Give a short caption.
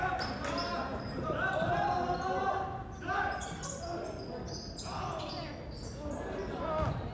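A basketball being dribbled and bounced on a hardwood gym floor, with voices calling out across the court throughout. The sound carries the echo of a large gym.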